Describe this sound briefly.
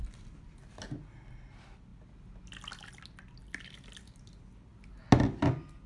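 Food being handled at a plate: a plastic bag of wet food in liquid being cut open and squeezed, with liquid dripping and scattered sharp clicks and knocks against the dish. A cluster of knocks late on is the loudest.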